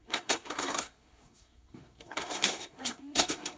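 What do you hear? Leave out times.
Thin plastic bag crinkling and rustling as it is handled, in two stretches of crackly noise.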